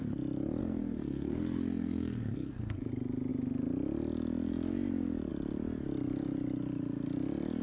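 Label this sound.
dirt bike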